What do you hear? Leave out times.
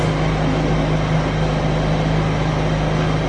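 A steady low mechanical hum with a constant tone over an even hiss.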